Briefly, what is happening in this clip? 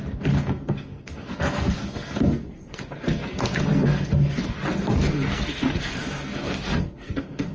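Cardboard box being handled and torn open: packing tape and cardboard tearing and flaps scraping, with many irregular knocks on the box.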